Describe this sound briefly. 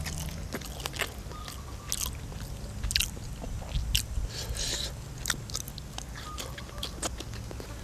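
Close-miked chewing and biting of crunchy food, with many irregular sharp crunches, some much louder than the rest, over a steady low hum.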